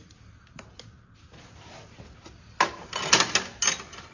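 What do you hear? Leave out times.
Hoof knife paring the sole and frog of a horse's hoof.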